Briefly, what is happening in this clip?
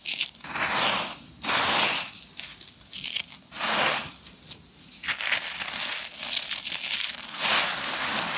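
Dry, crumbly concrete being crushed and crumbled between bare fingers, giving repeated gritty crunches as the pieces break up and grit and dust fall back onto a pile of rubble.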